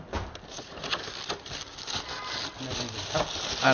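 Cardboard shoe box being handled and a plastic bag pulled out of it: scattered crinkling, rustling and light knocks.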